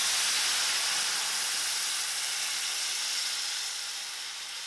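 Loud sizzling hiss of watery mashed toor dal poured into hot oil with a fried tempering of onion, garlic and curry leaves. The hiss is loudest at first and slowly dies down as the liquid fills the pan and cools the oil.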